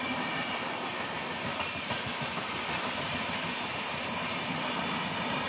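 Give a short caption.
Indian Railways WAP-7 electric locomotive and its express passenger coaches passing at speed: a loud, steady rush of steel wheels running on the rails.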